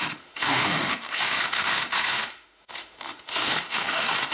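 Makita cordless driver driving a screw into pine wood, run in two bursts: one of about two and a half seconds, a short pause, then another starting about a second later.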